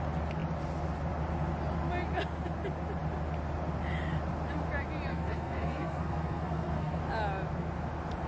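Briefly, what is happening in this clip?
Steady loud drone of an airliner cabin in flight, with faint voices of other passengers.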